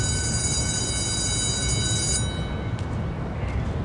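Electric school bell ringing: a steady, metallic ring that stops abruptly about two and a half seconds in, with its last tones dying away half a second later.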